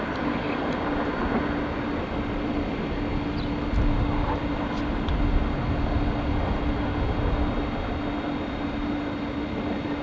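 Distant train running along the line: a steady rumble with a constant low hum.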